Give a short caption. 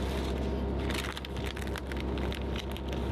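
Lightweight nylon spinnaker cloth crinkling and rustling as it is handled and smoothed flat for patching with repair tape.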